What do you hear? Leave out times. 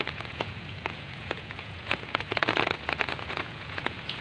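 Steady rain falling on leaves and grass: an even hiss full of close, sharp drop ticks.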